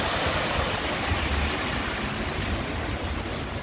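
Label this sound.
car tyres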